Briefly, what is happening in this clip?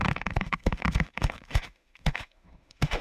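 Pool water splashing and sloshing close to the microphone.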